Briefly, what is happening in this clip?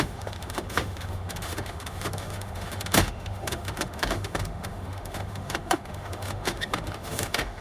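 Plastic clicks, taps and knocks as a 2012 Ford Mustang's instrument cluster is worked loose from the dash and pulled out by hand, over a steady low hum.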